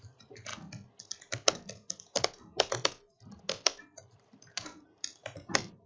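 Typing on a laptop keyboard: quick, irregular keystroke clicks, several a second, with a few short pauses.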